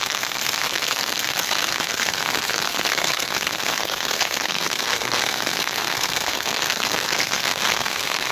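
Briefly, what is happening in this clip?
Steady rain falling, a dense patter of drops.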